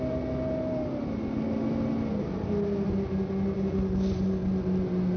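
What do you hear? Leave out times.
2002 NABI 40LFW transit bus with a Detroit Diesel Series 50 four-cylinder diesel: a loud, steady drone that is mostly the cooling fan.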